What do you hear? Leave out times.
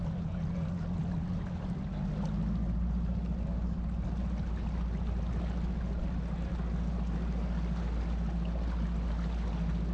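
Bass boat's outboard motor running steadily at low speed.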